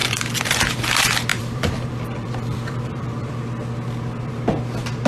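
Plastic-wrapped trading card packs crinkling and rustling as gloved hands pick them up and set them down, loudest about a second in, with a few more soft clicks near the end. A faint steady low hum runs underneath.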